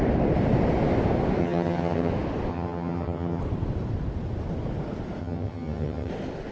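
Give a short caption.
Surf washing onto a sandy beach, swelling and easing, with wind buffeting the microphone.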